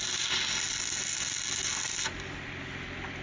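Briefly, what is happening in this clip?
Stick (shielded metal arc) welding on steel: the electrode's arc crackling steadily.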